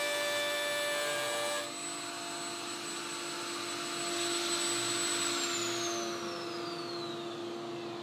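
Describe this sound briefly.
Table-mounted router with a bearing-guided flush-trim bit, running at speed with a high multi-tone whine while trimming an MDF template.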